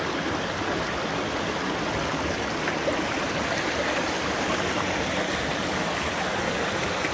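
Shallow rocky stream running over stones and small cascades: a steady, even rush of water.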